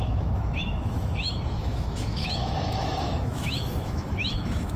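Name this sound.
bird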